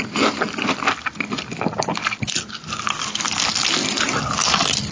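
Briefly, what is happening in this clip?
Close-miked biting and chewing of crispy battered fried chicken: the crust crackles and crunches in a dense, irregular stream of bites, with a few short lulls.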